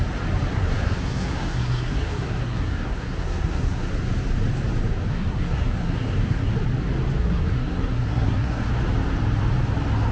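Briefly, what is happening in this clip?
Steady city street traffic on wet roads, a continuous low rumble of passing cars.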